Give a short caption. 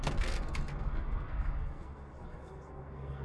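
A vehicle engine running steadily at a low hum.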